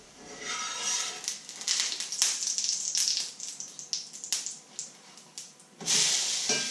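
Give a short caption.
Pancake frying in a hot pan, sizzling loudly in two long spells, with the clicks and scrapes of a metal utensil against the pan.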